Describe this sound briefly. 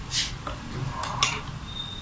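Light clicks and scrapes from hands handling a small water-purifier pump motor, fitting its metal casing and end cap together. There are about half a dozen short, separate clicks.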